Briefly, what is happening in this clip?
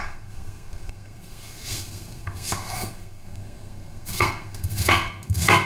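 Large cleaver-style kitchen knife chopping ginger and garlic on a bamboo cutting board.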